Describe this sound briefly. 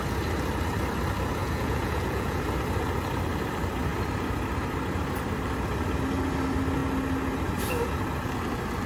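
Mack CXU613 truck tractor's diesel engine running at idle, a steady low rumble.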